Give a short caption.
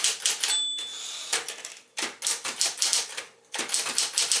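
Smith-Corona Electra 120 electric typewriter typed on at a fast, steady pace: rapid key and typebar strikes over its steady motor hum, with brief pauses.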